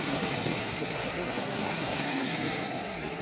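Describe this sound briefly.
A loco-hauled passenger train runs at speed close past a station platform.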